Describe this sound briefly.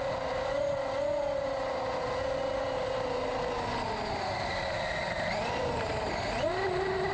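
Traxxas UDR radio-controlled truck driving, heard on board: its electric motor and drivetrain whine rises and falls in pitch as it speeds up and slows, over a rumble of tyres on rough ground.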